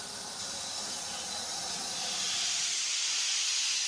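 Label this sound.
steam locomotive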